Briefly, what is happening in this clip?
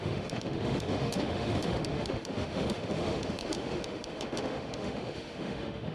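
Wind noise on the microphone and knobby tyres rumbling over a dry dirt trail as a tandem mountain bike descends at speed, with many sharp clicks and rattles as it goes over bumps.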